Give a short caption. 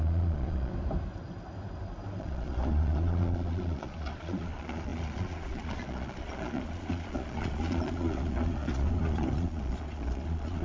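Heavy diesel earthmoving machinery running with a deep engine drone, over crunching and scraping of rock and soil.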